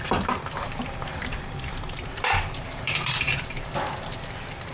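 Metal spoon stirring and scraping thick masala gravy in a steel kadai, with a few sharp scrapes against the pan, the loudest about two and a half seconds in and again half a second later. Under it the gravy sizzles faintly as it cooks, its oil separated.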